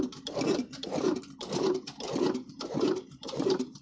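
Old single-cylinder horizontal diesel engine with heavy flywheels running, its exhaust and mechanism beating out a steady, even rhythm of about three thumps a second.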